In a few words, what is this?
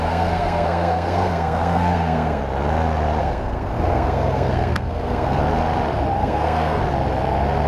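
paramotor engine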